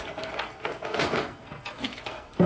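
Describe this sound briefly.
Light knocks and rattles of a metal wire basket being handled, several short irregular taps.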